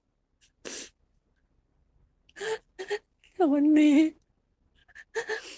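A woman crying as she talks: a sharp sobbing intake of breath about half a second in, then short, broken phrases of tearful speech.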